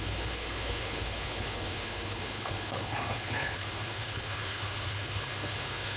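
Oyster mushrooms and green chillies frying in oil in a wok: a steady sizzle, with a quick run of knocks from the spatula stirring them about two and a half seconds in.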